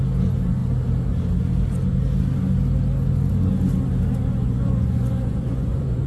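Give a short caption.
Swarm of honey bees buzzing in a steady low hum as they are shaken off a sheet and branch into a hive box.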